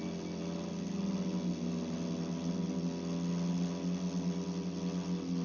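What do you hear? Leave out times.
CNC router engraving lettering into fibreboard with a V-bit: the spindle motor runs steadily while the machine hums, its tones slowly rising and falling as the cutter moves.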